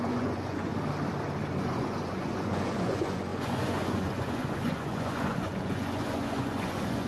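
Wind buffeting the microphone over water rushing along the hull of a yacht under way: a steady, dense hiss that gets brighter about three and a half seconds in.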